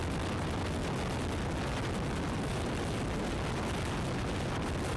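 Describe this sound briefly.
Motorcycle cruising at steady highway speed: a steady low engine drone under heavy wind rush buffeting the microphone.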